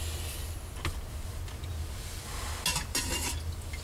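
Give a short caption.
Scattered sharp clinks and knocks, about six of them, some ringing briefly, over a steady low hum.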